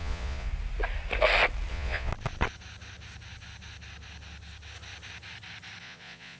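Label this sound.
spirit box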